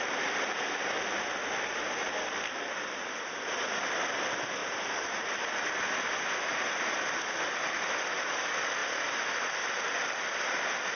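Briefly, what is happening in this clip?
Crushed-rock railroad ballast rushing and rattling as a hydraulic ballast plow blade under a rolling railcar drags through it and spreads it along the track. The sound is a steady, even rush of stones with no distinct knocks.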